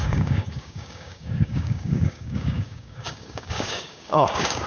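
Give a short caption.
Footsteps crunching through dry fallen leaves and twigs on a forest floor, uneven and irregular, with a few sharp cracks.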